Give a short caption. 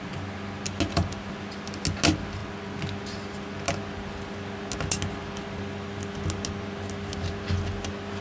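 LEGO-compatible plastic bricks being handled and pressed together onto baseplates: irregular small clicks and snaps, with a few louder clicks now and then. A faint steady hum runs underneath.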